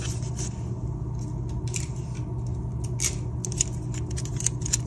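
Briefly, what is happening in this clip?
Paper being folded and creased around a cardboard square and pressed down with tape: irregular crinkling, rustling and small sharp clicks and taps, over a steady low hum.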